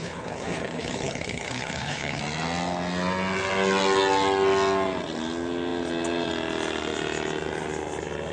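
Radio-controlled model airplane's engine and propeller buzzing through a low pass. The note grows louder and higher as the plane comes in, is loudest about three and a half to four and a half seconds in, then drops suddenly in pitch as it goes by and fades away.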